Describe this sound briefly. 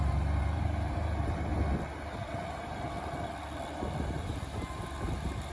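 Belarus 820 tractor's four-cylinder diesel engine running under load as the tractor pushes a front blade through deep mud.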